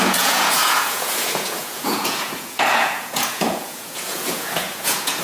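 RipStik caster board knocking and scuffing on the garage floor under a rider: a sharp knock at the start and another about two and a half seconds in, with lighter taps and scrapes between.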